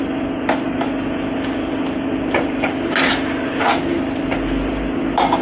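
Perforated steel spatula scraping and knocking against a kadai while stirring and mashing a thick bitter gourd masala: about five short scrapes spread out, the loudest near the end, over a steady low hum.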